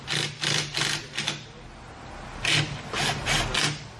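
Cordless impact driver run in short trigger bursts, driving bolts on a brake caliper: a quick run of about four bursts, a pause, then about four more.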